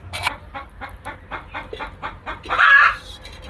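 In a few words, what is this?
mortar and pestle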